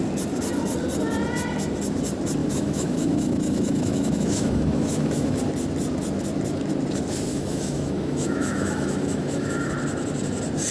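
Graphite pencil scratching faintly on sketchbook paper in rapid short strokes, with a duller rub about three and a half seconds in.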